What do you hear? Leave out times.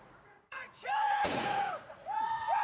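Reenactors' long, high, held war cries, several voices overlapping.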